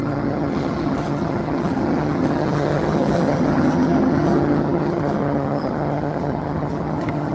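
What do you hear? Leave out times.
Passenger coaches of a diesel-hauled train rolling steadily past as the train pulls out, wheels clacking over the rail joints.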